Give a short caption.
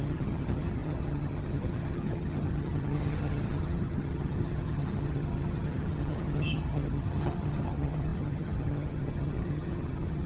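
Off-road vehicle's engine and tyres heard from inside the cabin while driving: a loud, steady low drone.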